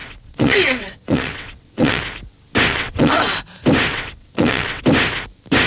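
Repeated blows of a wooden staff landing on a man's armoured back, about eleven strikes at a steady pace of a little under two a second. Each blow is followed by a short, falling groan from the man being beaten.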